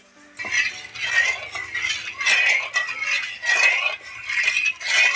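A flat metal spatula scraping and clinking against the bottom of an aluminium kadai, stirring sugar into water for sugar syrup. The strokes come in an even rhythm of about two a second, starting about half a second in.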